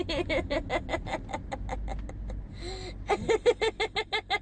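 A young girl giggling uncontrollably: rapid, high-pitched bursts of laughter in two long runs, broken by a short pause for breath about two seconds in.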